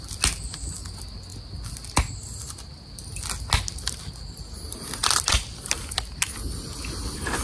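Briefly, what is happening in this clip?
Flint knapping.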